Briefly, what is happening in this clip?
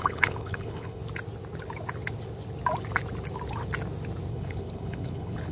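Calm sea water faintly lapping and trickling among shoreline rocks, with scattered small gurgles and drips.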